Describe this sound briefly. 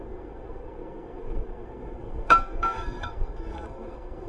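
Metal spoon clinking against a stainless steel skillet and plate as sauce is spooned out: a few separate sharp clinks with a short ring.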